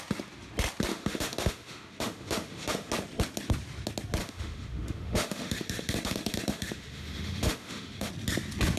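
Blank small-arms gunfire in a mock battle: many sharp shots at irregular intervals, several a second, some coming in quick strings.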